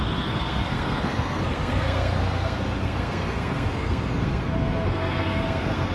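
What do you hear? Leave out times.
Airbus A320-family jet airliners on low landing approach.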